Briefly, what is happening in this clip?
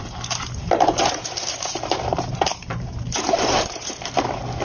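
Clicking and clattering of live crabs' shells and legs against one another and the sides of a plastic basin, in dense, irregular rattles, over a low steady hum.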